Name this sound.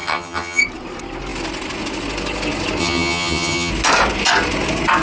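workshop machinery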